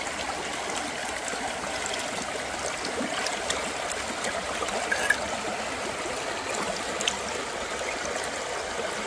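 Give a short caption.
Steady rushing of a flowing stream, with a few faint clicks over it.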